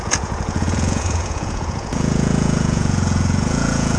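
Yamaha WR125 dirt bike's single-cylinder four-stroke engine running at low revs with a chugging pulse. About two seconds in the throttle opens and it runs louder and steadier as the bike pulls away along the track.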